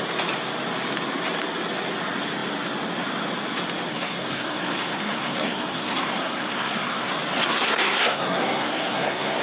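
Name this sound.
leaf rustling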